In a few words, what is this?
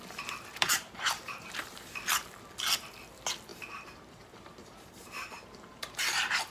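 stirring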